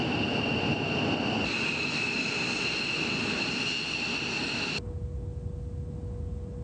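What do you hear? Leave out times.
F-15 Eagle jet engines (Pratt & Whitney F100 turbofans) running on the flight line: a high whine over a low rumble.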